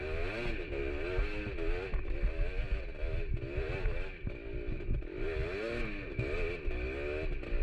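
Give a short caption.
Motorcycle engine under way, its pitch rising and falling over and over as the throttle is opened and closed, with rattling clatter throughout.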